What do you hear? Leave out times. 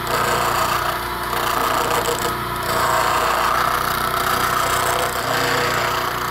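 Bench grinder running, its wheel grinding the bevel of a steel chisel held with a light touch: a steady motor hum under a grinding hiss that swells and fades over several passes. This is heavy stock removal to re-form the whole bevel.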